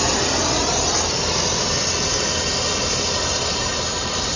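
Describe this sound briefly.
Brazing torch flame hissing steadily as it heats the copper refrigerant line joints on an AC compressor for brazing.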